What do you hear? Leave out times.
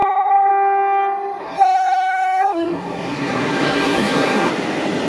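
Electric locomotive's air horn, a WAG-7 leading an empty freight train.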